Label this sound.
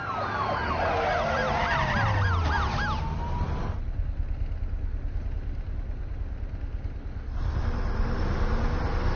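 police siren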